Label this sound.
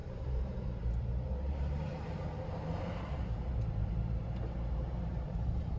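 car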